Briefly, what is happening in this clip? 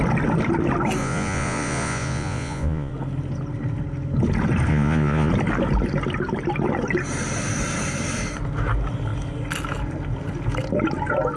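Scuba diver breathing through a regulator underwater.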